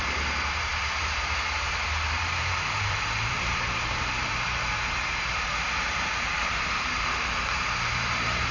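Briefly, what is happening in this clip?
Heat gun blowing hot air.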